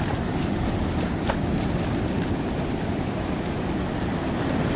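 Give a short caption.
Small ocean waves breaking at the shoreline and washing up the sand in foamy swash.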